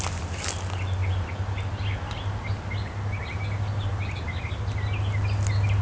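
Small birds chirping in quick, repeated short calls over a steady low hum.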